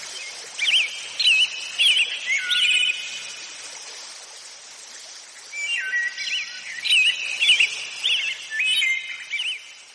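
Birds chirping and whistling in quick rising and falling calls, in two bouts with a lull in the middle, over a steady outdoor hiss.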